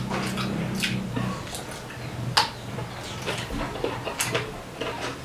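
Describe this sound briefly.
Close-miked eating.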